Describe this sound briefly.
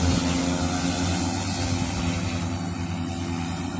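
Multi-rotor agricultural spray drone flying, its propellers giving a steady hum with a layered pitch that slowly fades as it moves away.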